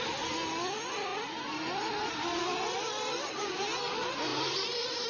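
Several small nitro engines of 1/8-scale RC truggies revving at once, their pitches rising and falling as the trucks accelerate and slow around the track.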